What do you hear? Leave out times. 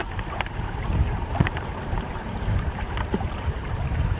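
Shallow river water running over a stony bed.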